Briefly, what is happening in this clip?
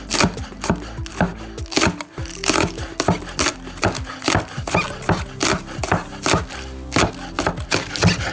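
Kitchen knife with a dimpled blade chopping green onions on a bamboo cutting board.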